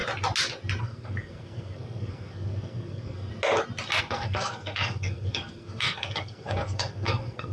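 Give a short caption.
Irregular clicks and crinkles of a thin clear plastic food tray being handled, as diced lardons are picked out of it by hand and scattered onto dough, over a faint steady low hum.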